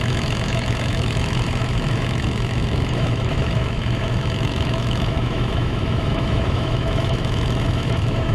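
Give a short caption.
Harley-Davidson motorcycle engine running steadily at cruising speed, with wind noise over the microphone.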